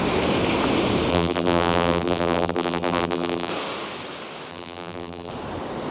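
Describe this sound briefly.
Ocean surf washing up a beach, with wind buffeting the microphone.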